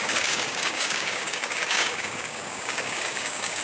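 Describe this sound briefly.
Mountain bike rolling over a dirt and leaf-littered forest trail: steady tyre noise on the ground with the bike rattling, and a few sharp knocks from bumps.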